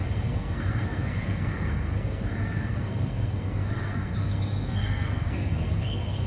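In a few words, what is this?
bird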